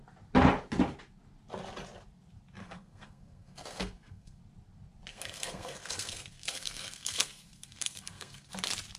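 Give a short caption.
Cardboard gift box being handled and opened: knocks and thunks as the box and its windowed card lid are moved about and set down on the table.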